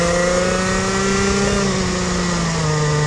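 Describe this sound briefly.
Rotax 125cc two-stroke kart engine heard on board at racing speed.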